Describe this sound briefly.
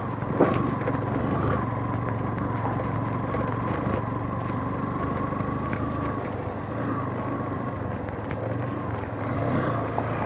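Motorcycle engine running steadily at low throttle while riding over a rough track of loose stones and gravel.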